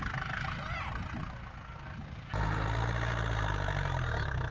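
Heavy vehicle engine running with a low rumble. About halfway in, the sound cuts abruptly to a louder, steady engine drone.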